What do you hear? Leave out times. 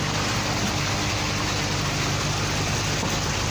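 Steady rush and spatter of water in koi holding tanks.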